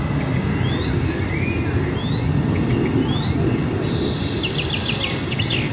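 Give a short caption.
Wild birds calling in the background.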